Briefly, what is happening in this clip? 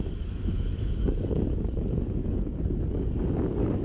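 Wind noise from the airflow of paraglider flight rushing over the microphone: a loud, steady rush.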